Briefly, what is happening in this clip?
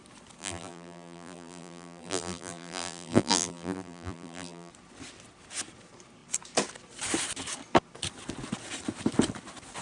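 Leather baseball glove being handled and its leather laces worked: scattered clicks, scrapes and rubs.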